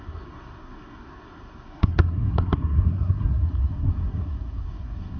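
Distant aerial fireworks shells bursting: four sharp bangs in two quick pairs about one and a half seconds in, followed by a low rolling rumble of echoing booms.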